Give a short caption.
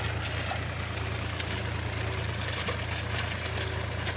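Tractor's diesel engine running steadily as it pulls a plough through a field.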